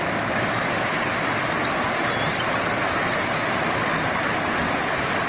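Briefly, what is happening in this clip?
Shallow river rushing over boulders in small rapids and cascades: a steady, even wash of water.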